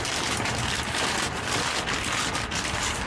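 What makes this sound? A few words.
paper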